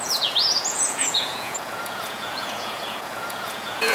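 A songbird singing a few quick swooping whistled phrases in the first second and a half, then fainter short chirps, over steady outdoor background noise.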